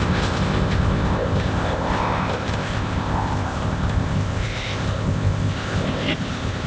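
Steady street noise with a low rumble of traffic.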